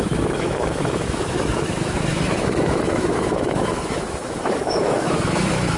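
Motorcycle engine running steadily while riding, with wind noise on the microphone.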